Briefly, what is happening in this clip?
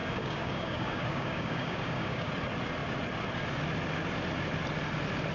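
Diesel locomotives idling with a road fuel tanker truck's engine running beside them.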